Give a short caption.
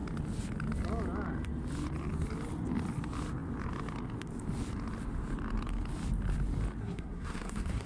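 Muffled rustling and rubbing on a covered microphone, with many short clicks and indistinct, muffled voices.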